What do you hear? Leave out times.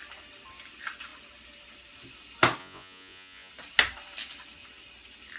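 Eggs being cracked on the rim of a bowl.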